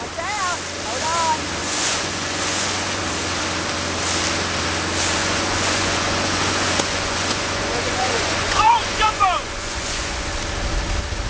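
Boat outboard motor running steadily at speed, with water rushing in the churning wake and wind buffeting the microphone. Brief shouts cut through near the start and again around eight and a half seconds in.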